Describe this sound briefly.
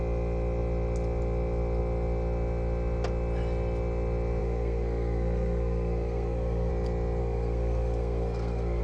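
McGraw 8-gallon 150 PSI air compressor running with a steady, unchanging hum.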